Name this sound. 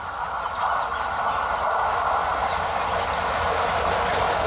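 diesel train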